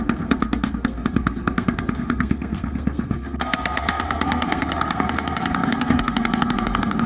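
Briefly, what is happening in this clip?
Engine of a homemade farm truck running, with a fast, even beat of firing pulses.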